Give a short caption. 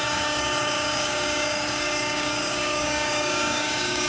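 Hydraulic pump motor of a vertical clothing baler running with a steady electric hum.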